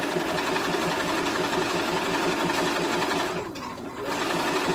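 Bernina sewing machine stitching a straight stitch at an even, rapid pace, the needle and mechanism beating in a steady rhythm. It eases off briefly about three-quarters of the way through, then picks up again.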